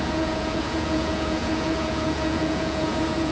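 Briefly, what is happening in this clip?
LDPE film washing line running: a steady, loud mechanical din of electric motors and washing machinery, with a constant whine of several fixed tones over a rushing noise.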